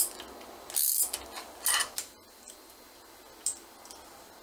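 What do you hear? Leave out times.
Metal bicycle pedal parts being handled and fitted onto the pedal spindle at the crank: a few faint clicks.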